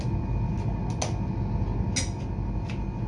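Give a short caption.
Scattered knocks and clatters of things being handled at a kitchen counter, over a steady hum.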